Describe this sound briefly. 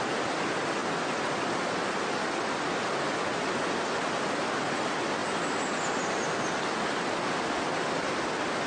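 River water rushing steadily, a constant even noise that never lets up.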